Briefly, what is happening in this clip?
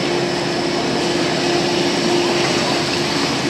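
JR 185 series electric train pulling slowly out of the station: a steady hum over an even rumbling noise.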